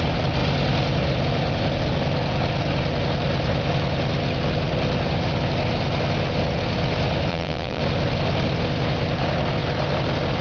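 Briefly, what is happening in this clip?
Jacobs R-755 seven-cylinder, air-cooled radial aircraft engine running steadily on a ground-run stand, its propeller turning.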